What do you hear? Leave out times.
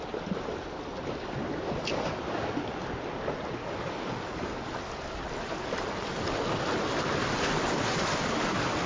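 Small sea waves washing over and around shoreline rocks, with wind buffeting the microphone.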